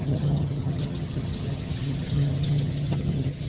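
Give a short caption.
Thunderstorm downpour: heavy rain and hail pelting down over a deep, continuous rumble.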